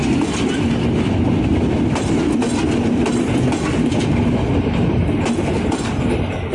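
Passenger train coaches rolling past at close range, their steel wheels clattering over the rail joints in a run of clicks and knocks over a steady rumble, dropping away near the end.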